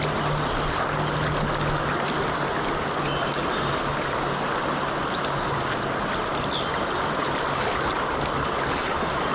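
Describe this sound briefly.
River current flowing and rippling past a gravel bank: a steady rush of water.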